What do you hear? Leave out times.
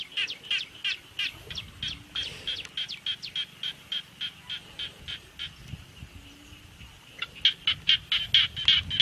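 A frog calling.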